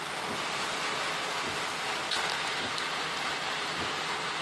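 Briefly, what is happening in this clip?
Heavy rain drumming on a car's roof and windshield, heard from inside the cabin, as a steady hiss while the windshield wipers sweep.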